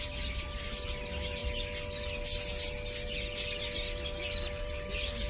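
Budgerigars chirping: short high-pitched peeps repeating several times a second, with a faint steady hum underneath.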